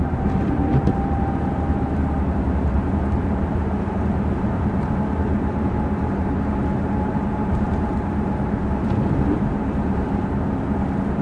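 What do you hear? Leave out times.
Steady cab noise of a 2005 Ford Explorer Sport Trac driving at highway speed on a rain-wet road: its 4.0-litre V6 engine and tyres make a continuous hum with a low, even drone.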